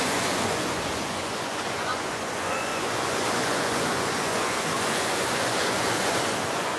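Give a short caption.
Surf breaking on a sandy beach.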